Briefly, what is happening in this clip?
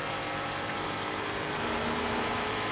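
A Mosler MT900 Super GT race car's Chevrolet small-block V8, heard from on board, pulling hard through the gears.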